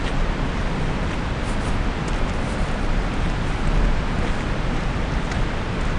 Willow River State Park - New Dam - Walking to Willow River Dam
Walking from the parking lot to the top of the New Willow River Dam and then walking down to the river